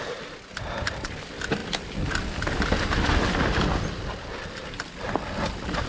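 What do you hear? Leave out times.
Mountain bike descending rocky, leaf-strewn dirt singletrack: tyres rolling over dirt and stones with frequent knocks and rattles from chain and frame, over a low rumble of wind on the microphone.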